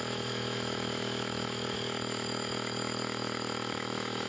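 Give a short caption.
Hammer drill with a 2-inch core bit boring through face brick, its motor running steadily under load.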